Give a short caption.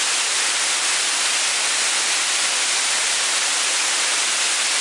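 Steady rush of water pouring over a multi-tiered cascade waterfall.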